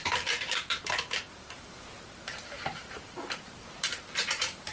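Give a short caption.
Hand pump oil can clicking and squirting engine oil onto the gearbox shafts and gears of an open Yamaha single-cylinder crankcase, its metal spout clinking against the parts. Quiet irregular clusters of clicks.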